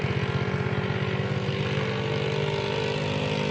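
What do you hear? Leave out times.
Motor traffic passing on a road: engine hum swelling and fading several times.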